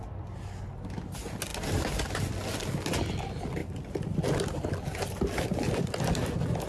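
A cardboard box of bananas and plastic-wrapped vegetables being shifted by hand: a run of rustles, scrapes and knocks begins about one and a half seconds in, over a steady low hum.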